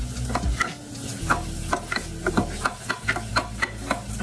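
Wooden spoon stirring briskly in a stainless steel saucepan, knocking and scraping against the pan's sides and bottom in quick, irregular taps, with a light sizzle from the butter mixture cooking.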